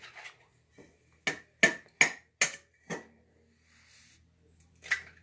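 An egg rapped against the rim of a stainless steel mixing bowl to crack it: five sharp knocks in quick succession about a second in, then one more near the end.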